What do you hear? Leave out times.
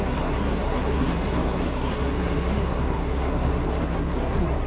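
Harley-Davidson motorcycle's V-twin engine running steadily at highway cruising speed, its pitch holding constant, under a rush of wind noise on the microphone.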